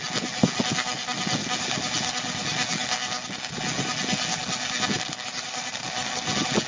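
Tesla coil firing: sparks from its top toroid make a steady, loud buzzing crackle with a few sharper snaps about a second in.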